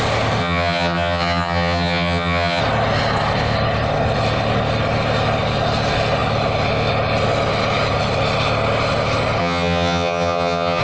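John Deere 8R tractor's diesel engine running steadily under load while pulling a tillage implement through the ground.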